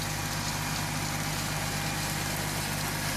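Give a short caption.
John Deere 5205 tractor's three-cylinder diesel engine running steadily, powering a rotary cutter (brush hog) that is mowing dry grass.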